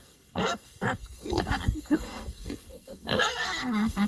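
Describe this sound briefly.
Pigs grunting again and again in short bursts.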